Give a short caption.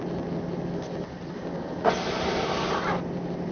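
Metal lathe with a four-jaw chuck: a couple of short noisy bursts over a low steady hum.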